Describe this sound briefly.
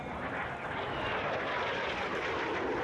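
Jet noise from a Kawasaki T-4's twin turbofan engines as the jet makes a close pass.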